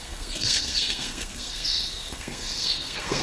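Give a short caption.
Small birds chirping faintly.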